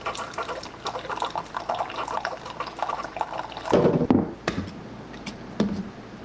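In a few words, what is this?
coffee maker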